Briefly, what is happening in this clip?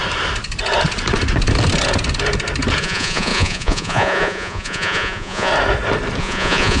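Mountain bike riding over a rough trail: steady tyre rumble with scattered knocks and rattles over bumps, and wind buffeting the microphone.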